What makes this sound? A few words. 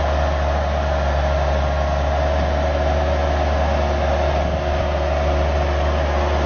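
diesel engine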